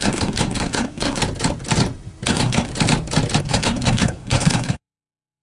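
Typewriter typing: rapid keystrokes, about five a second, with a short pause about halfway through, then stopping abruptly about four and a half seconds in.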